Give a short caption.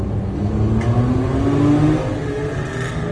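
Nissan Skyline 'Hakosuka' L28 straight-six on Mikuni carburettors pulling hard in a tunnel.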